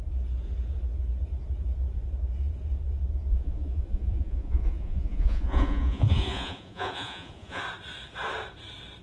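A deep, steady low rumble from a horror-film soundtrack swells and then cuts off sharply about six and a half seconds in. A run of short, heavy breaths or gasps follows, about two a second.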